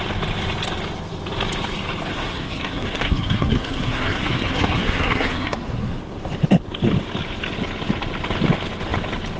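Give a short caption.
Bicycle with knobby 29-inch mountain-bike tyres riding over a rough path.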